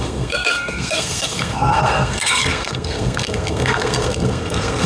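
Metal serving spoon clinking and scraping against ceramic plates and a metal pan while rice and dry-meat curry are served. There are several sharp clinks with a short ring in the first second or so, and a few more later.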